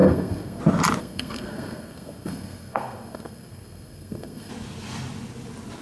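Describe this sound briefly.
Scattered footsteps and knocks on a hard floor.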